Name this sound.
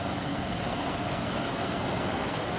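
truck engine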